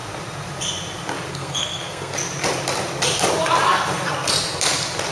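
A futsal ball being kicked and bouncing on a hard indoor court, several sharp thuds from about half a second in, with short high squeaks of shoes on the sport floor, in a large hall.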